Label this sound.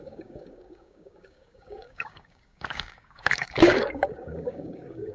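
underwater water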